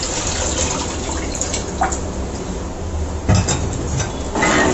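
Tamarind water pouring from a bowl into a clay pot of curry, thinning out into drips. Then come a few faint clicks and a knock about three and a half seconds in.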